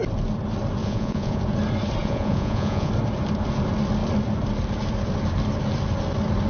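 Car cabin noise while driving on a wet motorway: a steady low engine drone mixed with tyre and road noise.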